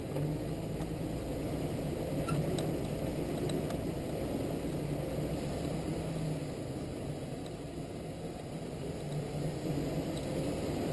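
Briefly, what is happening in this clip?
Jeep TJ engine running steadily as it drives slowly along a dirt trail, the engine note wavering slightly as the throttle changes.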